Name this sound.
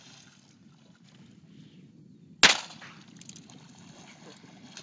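gunshot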